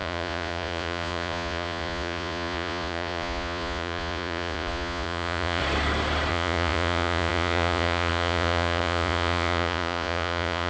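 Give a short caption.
Allis-Chalmers forklift's engine running steadily.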